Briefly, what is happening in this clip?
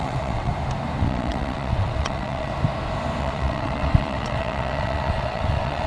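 New Holland combine harvester and John Deere tractor running side by side while the combine's unloading auger pours grain into a trailer: a steady droning hum of machinery over a low rumble.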